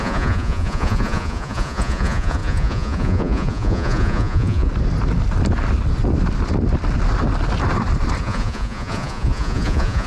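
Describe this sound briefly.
Wind noise buffeting a helmet-mounted action camera's microphone over a mountain bike rolling fast down a rough dirt and stone trail, its tyres crunching and the bike rattling with many small knocks.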